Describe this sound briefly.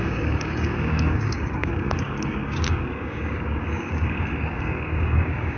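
Steady low rumble and rush of road noise from a moving car.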